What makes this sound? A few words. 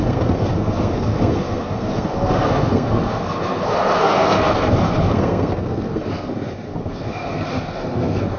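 jet engine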